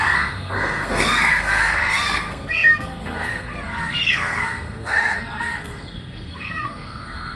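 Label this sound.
crow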